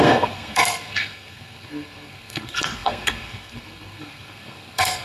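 Scattered computer mouse and keyboard clicks: single sharp clicks a second or so apart, a quick run of several about two and a half seconds in, and one more near the end.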